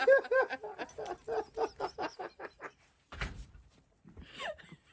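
Huskies giving a rapid string of short, excited yips and barks for about two and a half seconds. A brief low rumble follows, then one longer call that falls in pitch near the end.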